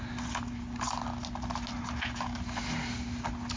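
Plastic Blu-ray case and its paper insert being handled: a series of sharp plastic clicks and taps with short paper rustles, the loudest click right at the start.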